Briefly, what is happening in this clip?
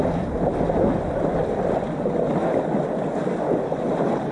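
Shallow lake water splashing and sloshing as a horse and a man wade through it, mixed with wind noise on the microphone.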